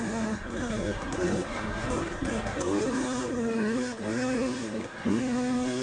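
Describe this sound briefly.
Enduro dirt bike engine revving up and down repeatedly with the throttle, its pitch rising and falling many times.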